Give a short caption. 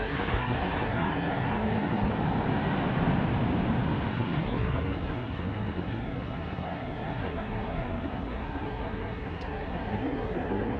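Airbus A350's Rolls-Royce Trent XWB jet engines as the airliner rolls along the runway.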